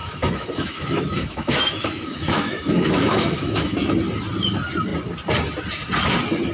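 Long freight train of open wagons rolling past close by: a steady rumble with sharp, irregular clacks as the wagon wheels run over the rail joints.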